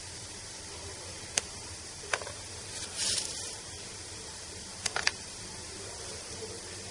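Sharp clicks of plastic tweezers gripping and setting down a small magnet in a foam dish of liquid nitrogen: one at a time, then three quick clicks about two thirds of the way in, with a brief hiss near the middle over a steady faint hiss.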